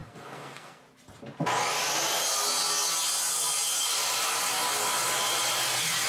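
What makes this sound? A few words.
power saw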